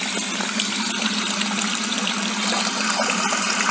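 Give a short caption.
Steady rushing water that starts abruptly and runs on evenly without change.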